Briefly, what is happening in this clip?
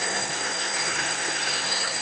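DJI F450 (Flame Wheel) quadcopter's four electric motors and propellers running close by: a steady buzzing hum with a thin, constant high whine above it.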